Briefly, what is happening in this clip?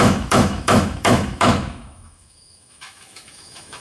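Hand hammer driving nails into the wooden roof framing overhead.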